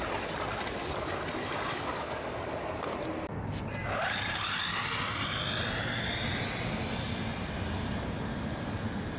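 Wltoys 12628 6x6 RC car driving, its 540 DC motor and drivetrain running under a steady rushing noise. About four seconds in, the motor whine rises sharply as the car accelerates, then slowly fades away.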